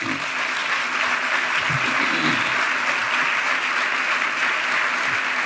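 A large seated audience applauding steadily in a sustained round of clapping, which swells up right after the end of a speech line.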